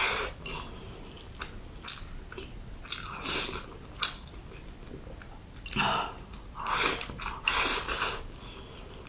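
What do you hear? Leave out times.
A person eating rice and chopped stir-fried green hot peppers from a bowl with chopsticks.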